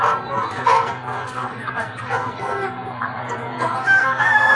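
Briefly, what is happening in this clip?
A flock of young Aseel chickens clucking and calling continuously, with crowing among the calls.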